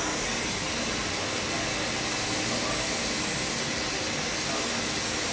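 Steady rushing noise with a faint high whine that comes in about one and a half seconds in and drops out twice.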